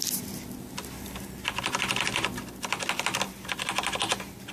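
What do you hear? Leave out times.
Roccat Ryos MK mechanical keyboard with linear Cherry MX Black switches being typed on rapidly. The key presses come in bursts.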